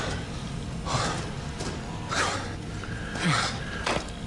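A man breathing quietly with short puffs of breath through the nose, about one a second. There is a single sharp click about four seconds in.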